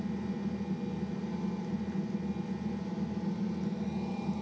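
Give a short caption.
Ankarsrum stand mixer running steadily: a constant motor hum as the rotating bowl carries bread dough around the roller, working in added flour during kneading.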